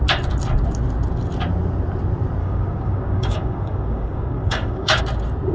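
A tame jackdaw pecking at a peanut: about five irregular sharp taps of its beak, the loudest near the end, over a steady low rumble.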